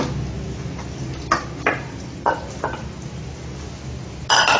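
A spoon tapping and scraping raw chicken pieces out of a ceramic bowl into a stainless steel pan: a few separate light clicks and knocks. About four and a half seconds in comes a louder clatter of several quick knocks of utensils and cookware.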